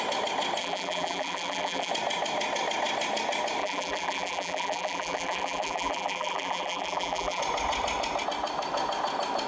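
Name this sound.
model engine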